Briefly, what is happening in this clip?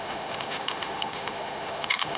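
Hand-sanding a rubber CV boot with 80-grit sandpaper: faint, irregular scratches and light clicks.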